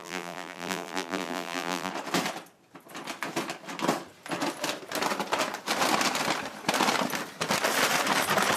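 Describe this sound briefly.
Brown paper bag crackling and tearing as an Australian Terrier chews and shreds it: a dense run of crinkles and rips.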